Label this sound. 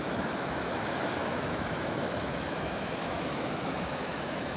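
river rapids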